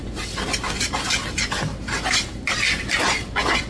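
Wire gravy whisk stirring dry flour dredge in a bowl: quick, irregular scraping and light clicking of the whisk's wires against the bowl, several strokes a second.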